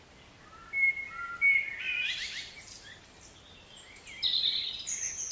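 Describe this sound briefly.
Songbirds singing.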